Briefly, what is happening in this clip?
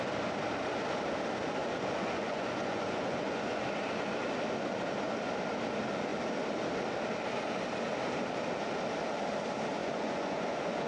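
Class 37 diesel locomotive's English Electric V12 engine, double-headed with a Class 33 whose Sulzer engine is largely drowned out, approaching and passing under power with a train of coaches rolling past on the rails.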